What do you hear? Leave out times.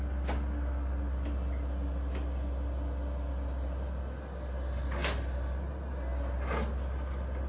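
Heavy diesel engine of a Komatsu tracked excavator running steadily under load while it digs demolition rubble. A few sharp knocks and clatters are heard as broken concrete and dirt strike the steel bucket.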